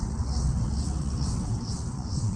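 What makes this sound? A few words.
insect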